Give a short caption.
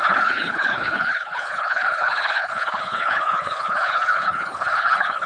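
Breeding chorus of many Korean brown frogs (mountain frogs) calling together in a spring pond, a dense, unbroken mass of overlapping croaks. Males gather and call at the pond to mate after rain.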